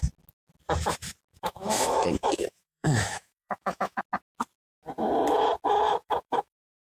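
Rhode Island Red hen clucking and calling in a string of drawn-out calls with short pauses between them, and a quick run of short clicks about halfway through.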